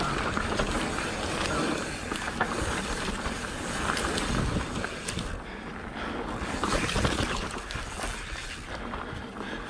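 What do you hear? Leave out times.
Mountain bike riding down a dirt singletrack: tyres rolling over the trail, with scattered clicks and knocks from the bike rattling over bumps, and wind on the microphone.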